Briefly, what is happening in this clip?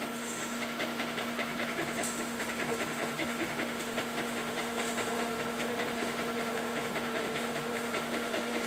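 Part-German Shepherd dog panting quickly and evenly, close to the microphone.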